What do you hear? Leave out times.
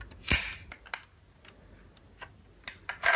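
Die-cast toy cars being handled, with scattered sharp clicks of metal and plastic knocking together and short stretches of scraping and rustling between quiet gaps.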